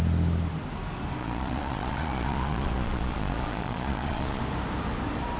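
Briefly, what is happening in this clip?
Low rumble of a passing vehicle.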